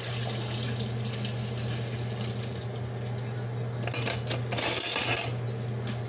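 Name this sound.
water tap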